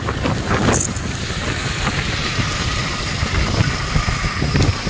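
Wind buffeting a phone's microphone on a moving motorcycle, over a steady low rumble of engine and road noise. The sound briefly cuts out twice near the end.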